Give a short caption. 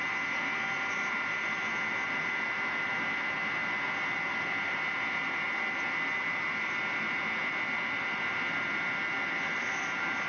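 CNC router spindle running at a steady high whine while the bit mills a pocket in sheet stock, level and pitch unchanging throughout.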